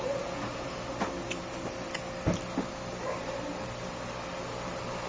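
Steady hum of an electric fan, with a few short clicks between one and three seconds in and a louder knock about two and a half seconds in.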